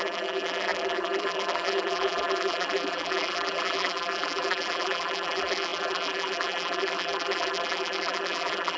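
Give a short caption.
A few clicks and knocks of handling parts on the mill.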